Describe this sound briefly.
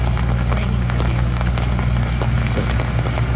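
Rain falling on an umbrella overhead: a dense, even patter of drops ticking on the canopy, over a steady low hum.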